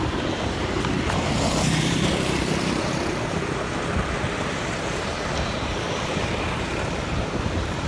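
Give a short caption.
Road traffic heard from a moving bicycle.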